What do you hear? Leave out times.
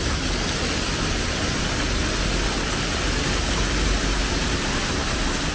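Steady rushing of hot-spring water flowing through the Yubatake's wooden channels.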